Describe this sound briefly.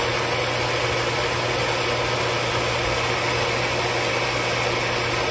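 Pool pump motor running with a steady hum.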